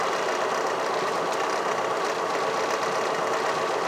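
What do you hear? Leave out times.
Light single-engine airplane's engine running steadily at low taxi power, heard inside the cockpit as an even drone with a few steady tones.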